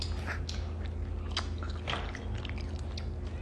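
Close-up eating sounds of boiled crawfish: chewing, sucking and small crackles of shell, with a couple of sharper clicks about one and a half seconds in.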